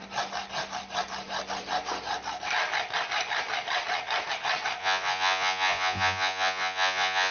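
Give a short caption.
Hacksaw cutting through a spoon handle clamped in a vise.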